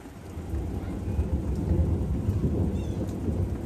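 Thunder rumbling, building about half a second in and loudest around two seconds, over steady rain.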